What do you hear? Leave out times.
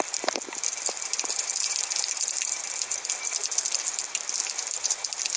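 Underwater ambience over a rocky seabed: a dense, steady crackle of tiny clicks and hiss, with a few louder single clicks.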